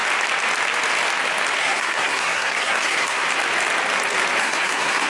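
Audience applauding steadily: many people clapping.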